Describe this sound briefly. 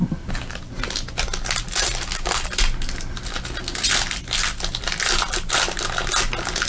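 Foil wrapper of a Panini Prizm baseball card hobby pack crinkling and tearing as it is ripped open by hand.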